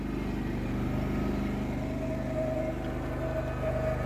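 Cub Cadet GT2544 garden tractor's engine running steadily as the tractor drives over sand. A steady whine joins about two seconds in.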